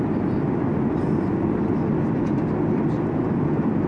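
Steady in-flight cabin noise of a Boeing 737 MAX 8-200: airflow and the rush of its CFM LEAP-1B turbofans, heard inside the cabin as an even, deep rushing that does not change.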